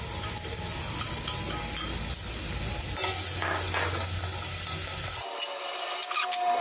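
Minced garlic sizzling in hot oil in a stainless steel pot while a wooden spatula stirs and scrapes it. A steady low hum under the sizzle cuts off about five seconds in, after which the sizzle and the clicks of the spatula against the pot are heard.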